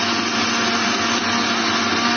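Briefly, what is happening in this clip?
Electric mixer-grinder running steadily, blending litchis, ice cubes and water into juice: a constant motor whine over the churn of liquid in the jar.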